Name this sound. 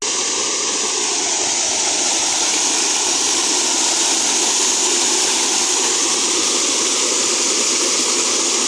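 waterfall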